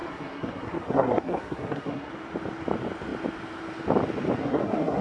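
Twin turboprop engines of an ATR 72-600 airliner running as it taxis: a steady drone that comes and goes, under irregular gusts of wind buffeting the microphone.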